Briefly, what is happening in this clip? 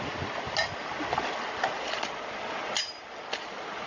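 Shallow stream running over rocks, with a few sharp clicks and knocks.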